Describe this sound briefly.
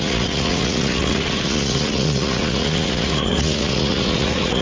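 Freshly overhauled Honda GX35 four-stroke grass cutter engine running steadily at cutting speed as the head cuts through weeds, with a few brief sharp ticks.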